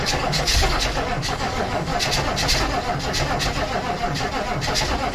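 1996 Chevrolet K1500's 6.5-litre turbo diesel running rough through a straight-piped exhaust during a freezing cold start, with uneven clattering knocks. It is a hard start on bad glow plugs, with thick smoke from the exhaust.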